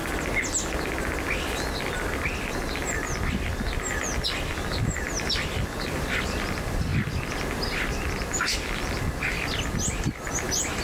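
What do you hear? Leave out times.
Common starling singing: a string of short whistles, some rising and some falling, with a few sharp clicks, over a steady low background rumble, as picked up by a camera's built-in microphone.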